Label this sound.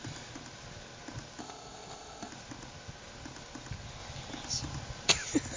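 microwave oven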